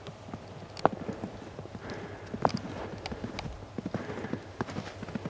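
Footsteps in snow, an uneven run of crunches and taps, with two sharper knocks about half a second in and near two and a half seconds in.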